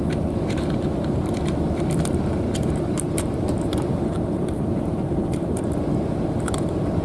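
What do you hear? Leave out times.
A domestic cat eating dry kibble from a plastic tray.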